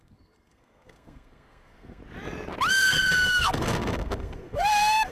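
A passenger screams, one long high held scream about three seconds in and shorter, falling cries near the end, as wind and road noise build under hard acceleration in an open-top Tesla Roadster.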